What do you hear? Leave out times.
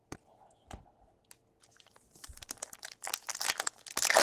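Foil wrapper of a Bowman Chrome baseball card pack being torn open and crinkled.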